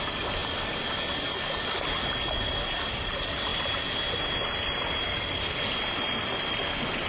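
Steady jungle-river ambience: an even hiss of flowing water with a constant thin high-pitched tone over it and a few faint ticks.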